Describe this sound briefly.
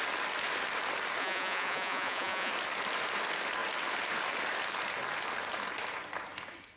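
Studio audience applauding steadily.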